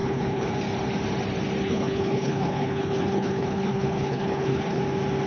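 Stone-grinding mill machinery running: a loud, steady mechanical drone with a constant hum that does not change.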